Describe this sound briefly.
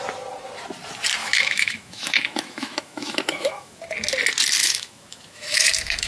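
Small handling noises: a dozen or so short crinkles, clicks and rustles, spread out with quiet gaps between them.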